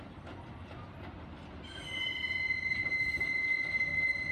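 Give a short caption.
R143 subway train on a steel elevated structure: a low rumble grows as it approaches.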